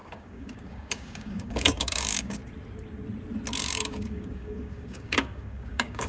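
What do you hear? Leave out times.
Ratchet wrench clicking in short bursts, several times, as the nuts on a bus's axle shaft flange are turned; some of the studs are stripped and won't hold torque.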